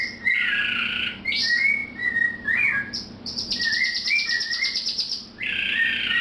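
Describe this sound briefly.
A cockatiel and a canary whistling together in a duet. The cockatiel repeats short whistle phrases that rise and fall, while the canary breaks in with rapid trilled runs, several of them long and loud.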